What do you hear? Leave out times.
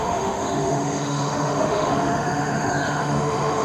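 A chorus of howler monkeys howling from the forest.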